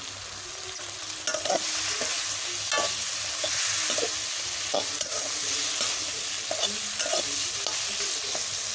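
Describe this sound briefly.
Tomatoes frying in spiced masala in a metal kadhai, sizzling steadily while a steel slotted spoon stirs and scrapes against the pan.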